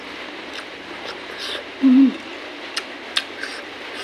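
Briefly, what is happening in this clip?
Close-up eating sounds from a meal eaten by hand: wet mouth smacks and chewing clicks.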